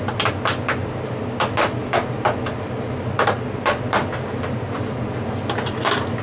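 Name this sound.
metal shield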